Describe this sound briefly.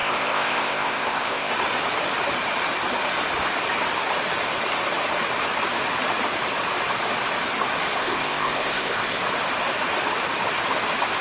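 Steady outdoor ambience: an even rushing hiss with two faint, continuous high-pitched tones running through it, and no elephant calls or splashing standing out.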